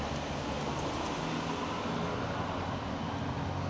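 Steady outdoor background noise, a low hum under an even hiss, with one sharp click right at the start.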